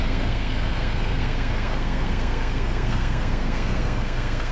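Jeep's engine running steadily: a low, even hum under a broad rushing noise.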